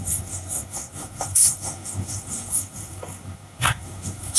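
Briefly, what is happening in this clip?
Rolling pin rolling out a small disc of floured dough on a hard board: faint scratchy rolling with light ticks, and a few sharper knocks.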